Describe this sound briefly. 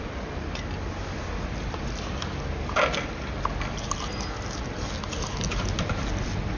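Wet cat food being tipped out of a tin can onto a plastic plate: soft squishy plops with a handful of sharp taps and clicks.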